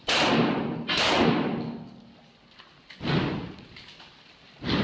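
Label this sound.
shotgun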